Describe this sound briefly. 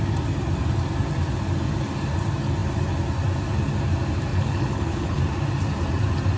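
A poori deep-frying in hot oil in a steel saucepan, over a loud, steady low hum. A few light clicks come from the slotted spoon against the pan as the poori is turned.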